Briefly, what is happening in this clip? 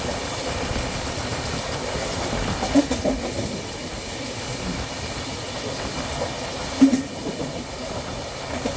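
Passenger train running: a steady rumble and rattle of wheels on the track.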